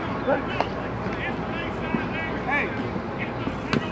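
Distant shouting voices across an open practice field over steady background noise, with two sharp slaps, the louder near the end as a football smacks into a receiver's hands.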